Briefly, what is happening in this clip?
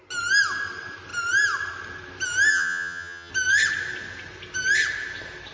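Male Asian koel calling.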